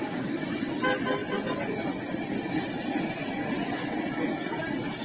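Jalebi batter deep-frying in a wok of hot oil, a steady sizzle, with street traffic around and a vehicle horn tooting briefly about a second in.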